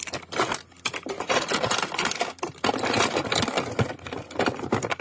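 Small plastic toys and trinkets clattering and clicking against each other as a hand rummages through a box of them, a dense run of rapid clicks.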